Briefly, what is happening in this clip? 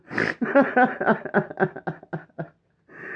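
A person coughing in several fits of quick, repeated coughs, with short silent pauses between the fits.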